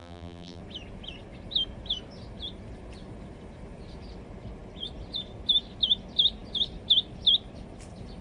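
Live duckling used as snakehead bait peeping: short high chirps, a few scattered ones in the first three seconds, then a faster run of louder peeps, about three a second, from about five seconds in.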